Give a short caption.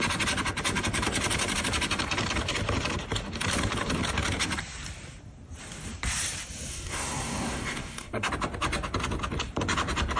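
A coin scraping the coating off a scratch-off lottery ticket in quick, repeated strokes.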